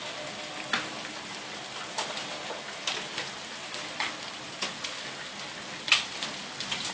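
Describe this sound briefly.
Heavy thunderstorm rain falling steadily on pavement, standing water and lawn. Frequent sharp splats of single drops land close by, over a constant hiss.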